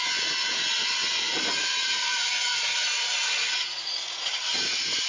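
Angle grinder with an abrasive disc grinding the steel of a rusted exhaust pipe, a steady high hiss and whine, as an old welded-on patch is ground off. The grinding eases briefly a little past the middle, then bites again.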